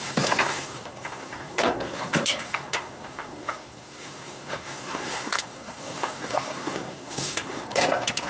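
Gear being handled and set down by hand: scattered knocks and clicks of stacked plastic storage crates and a portable fan heater's casing, with its power cord rubbing and tapping against the case near the end.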